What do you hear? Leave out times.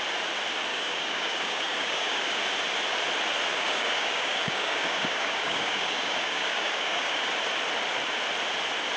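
Small waterfall rushing steadily as water tumbles over stones.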